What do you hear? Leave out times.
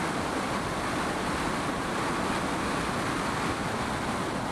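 Heavy wind rush over an open-cockpit Ariel Atom at high speed, with the engine heard underneath as a faint whine that rises slowly.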